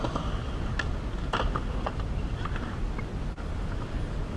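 Skateboards clacking on concrete: a few scattered sharp clacks, the loudest about one and a half seconds in, over a faint steady outdoor hiss.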